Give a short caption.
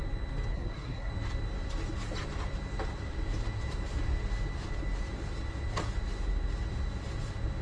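Uijeongbu Light Rail VAL train heard from inside the car as it runs along the elevated guideway on rubber tyres: a steady low rumble.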